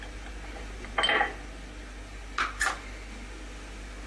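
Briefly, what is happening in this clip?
Table knife scraping butter out of a plastic tub and tapping against a small ceramic dish: a scattering of light clicks and knocks.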